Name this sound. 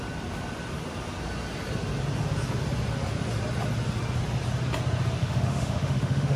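vehicle engine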